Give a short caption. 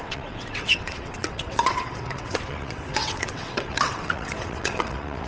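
Pickleball play: about a dozen sharp, irregularly spaced pops of paddles striking the plastic ball and the ball bouncing on the hard court, over a steady low rumble.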